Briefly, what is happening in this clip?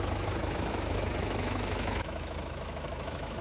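Mahindra tractor diesel engines running, the sound changing abruptly a few times.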